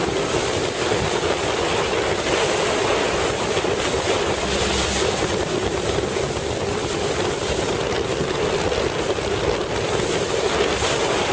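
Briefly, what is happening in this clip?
Small boat under way on open water: a boat engine running steadily, with wind buffeting the microphone and water rushing past the hull.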